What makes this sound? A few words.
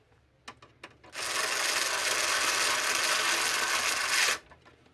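electric screwdriver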